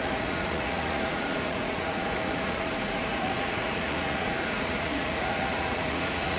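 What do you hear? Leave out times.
Steady jet whine of a parked McDonnell Douglas MD-90-30 airliner: a held high tone over an even rushing noise, unchanging in level.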